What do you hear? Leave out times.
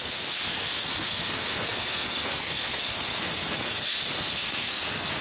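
Handheld angle grinder grinding down weld beads on a steel press-brake part.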